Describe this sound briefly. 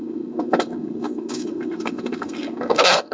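Cordless drill/driver running in repeated spells as it backs out the screws and bolts holding the wiper cowl panel, its motor whine rising and falling in pitch.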